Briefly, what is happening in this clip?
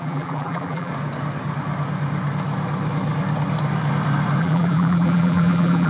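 Model Class 37 diesel locomotive running along the track with its container train. A steady low drone with rolling noise grows louder as the locomotive approaches.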